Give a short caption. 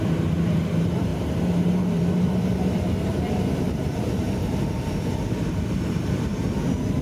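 Boeing 737-800's CFM56 jet engines heard from inside the cabin, spooling up to takeoff power.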